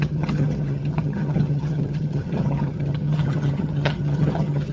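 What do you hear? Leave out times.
Old washing machine running.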